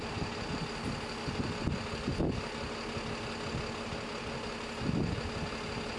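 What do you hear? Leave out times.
An engine idling steadily, a continuous hum, with irregular low rumbles now and then.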